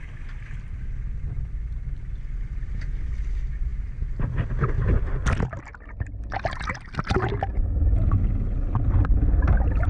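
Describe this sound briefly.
Wind and sea slapping against a boat's side.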